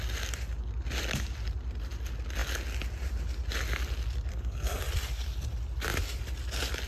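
Footsteps crunching through dry forest-floor cover, about one step a second, with one sharp crack about a second in.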